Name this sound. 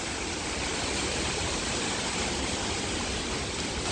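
wind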